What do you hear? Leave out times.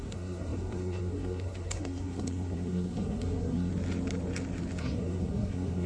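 Cats crunching dry kibble from a dish, heard as scattered small crunchy clicks.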